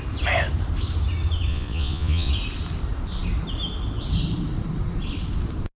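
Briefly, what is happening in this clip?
Woodland birds singing: a string of short chirps and whistled notes over a low background rumble.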